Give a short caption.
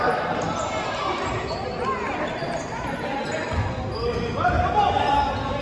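Live youth basketball play on a hardwood gym court: the ball bouncing as it is dribbled, with voices calling out. All of it echoes in the large hall.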